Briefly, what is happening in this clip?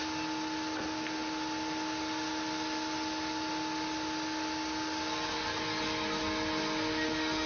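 Steady drone of the Laguna CNC router's running machinery, several held tones over a hiss.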